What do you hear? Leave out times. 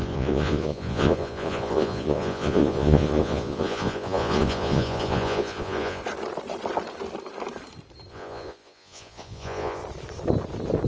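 Wind rumbling on a handheld camera's microphone, with footsteps and handling noise from someone walking across grass.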